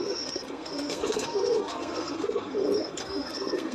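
A flock of domestic pigeons cooing over one another, with short high chirps repeating about every second and scattered light clicks.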